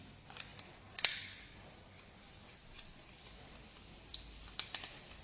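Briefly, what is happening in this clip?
Screwdriver clicking against the screw terminals and plastic body of a wall light switch as the terminal screws are worked: a few sharp clicks.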